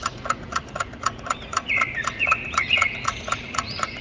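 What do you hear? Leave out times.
A clock ticking steadily and evenly.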